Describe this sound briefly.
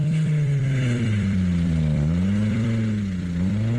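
Audi 2.2-litre turbocharged five-cylinder engines revving hard.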